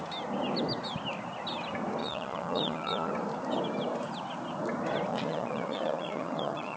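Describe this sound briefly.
Week-old silkie chicks peeping.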